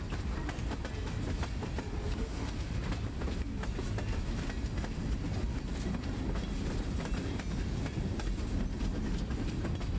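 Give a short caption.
Freight cars of a passing train, hopper and tank cars, rolling by close: steel wheels clicking over the rail joints in a steady clickety-clack over a constant rolling noise.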